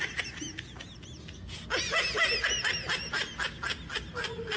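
A woman laughing: a brief laugh at the very start, then from about two seconds in a quick run of high-pitched giggles.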